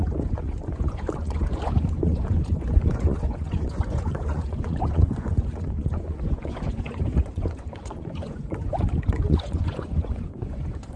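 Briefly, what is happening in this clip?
Wind rumbling on the microphone over water lapping and slapping against a kayak's hull on choppy water, with scattered small splashes and knocks.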